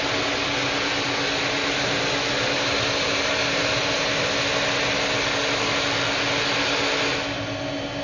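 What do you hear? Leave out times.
Seydelmann K 204 bowl cutter running: a steady mechanical hum with a constant tone.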